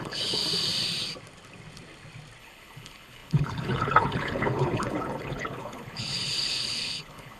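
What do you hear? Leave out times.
Scuba diver breathing through a regulator underwater.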